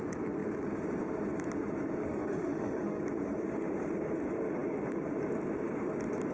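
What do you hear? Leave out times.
Steady cabin noise of an airliner rolling down the runway after touchdown: jet engines and the roll of the wheels on the runway, an even, loud rumble with no change through the stretch.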